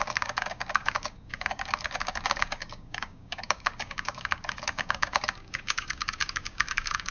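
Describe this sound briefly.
Continuous fast typing on tactile mechanical keyboards. First comes a beige vintage Apple keyboard.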